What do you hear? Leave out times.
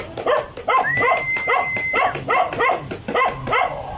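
A dog barking rapidly and over and over.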